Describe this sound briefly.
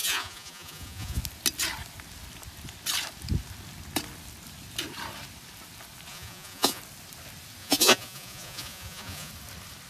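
Perforated steel skimmer scraping and clacking against an iron wok as shredded cabbage, carrot and egg are stir-fried, over a faint sizzle.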